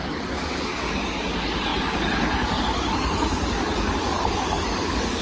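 Steady road noise from riding along a wet highway: a low engine and wind rumble with tyre hiss, as other vehicles pass close by.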